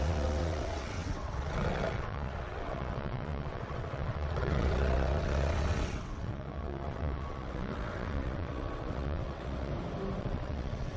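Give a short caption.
Road traffic noise from a motor scooter moving slowly through city traffic: the steady run of engines close by.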